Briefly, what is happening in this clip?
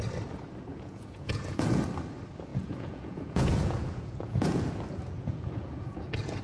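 Fireworks shells bursting in quick, irregular succession.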